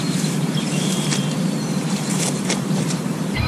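Outdoor pond-side ambience: a steady low background with a few faint, short bird chirps and several soft clicks. Near the end a louder low rumble comes in.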